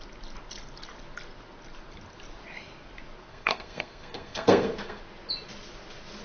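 Dark marinade poured from a plastic jug into a plastic tub of raw egg yolks, trickling and dripping as the pour ends. Then two knocks, the louder about four and a half seconds in.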